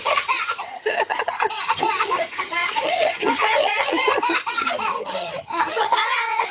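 Several people laughing hard, including a young child's high-pitched giggling, in long, continuous peals.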